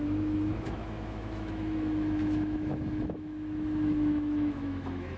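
Kubota tractor engine revving up as the front-loader hydraulics lift the bucket. The revs hold steady for about five seconds, then drop back to idle near the end.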